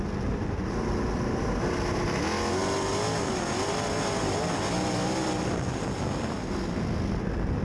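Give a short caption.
Outlaw sprint car's V8 engine at racing speed, heard from inside the cockpit.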